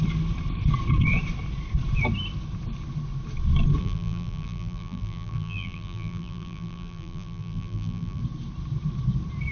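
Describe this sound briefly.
Eurasian blue tit nestlings begging with rapid, very high cheeps inside a wooden nest box as the parents feed them. Several dull thumps and scrabbles, the loudest sounds, come as the adults land and shift about on the nest.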